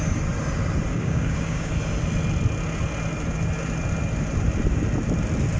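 Vögele tracked asphalt paver's diesel engine running with a steady low drone as the paver crawls down the trailer's loading ramps.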